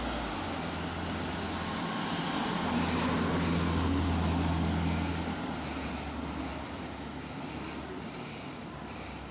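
Cars moving slowly along a street, a low engine hum with road noise that swells about three to five seconds in and then fades.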